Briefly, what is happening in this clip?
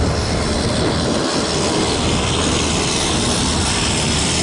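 Speedboat under way through choppy sea: its motor running, the hull thudding over the waves, and wind and spray rushing past the microphone.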